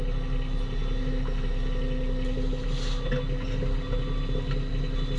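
Bobcat E10 mini excavator's three-cylinder diesel engine running steadily, with a couple of faint knocks, about three seconds in and again near the end.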